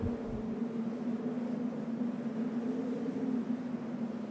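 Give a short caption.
A steady low droning hum over a hiss, holding two tones.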